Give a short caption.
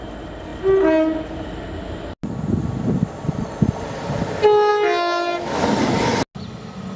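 Horns of passing British passenger trains sounding in short blasts that switch between a lower and a higher note, in a string of separate clips cut abruptly one after another. The engine and wheel noise of the passing trains runs underneath.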